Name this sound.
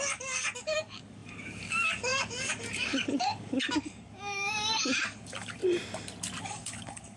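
baby laughter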